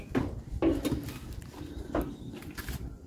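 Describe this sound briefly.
Footsteps and knocks on the rusted metal floor and loose boards of a gutted bus shell: irregular thuds and clanks.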